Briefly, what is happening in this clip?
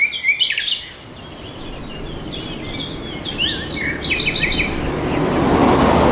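Small birds chirping and singing in short repeated notes.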